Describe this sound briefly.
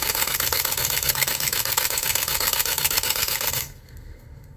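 Sony A7 III mechanical shutter firing in a continuous high-speed burst: one short sound.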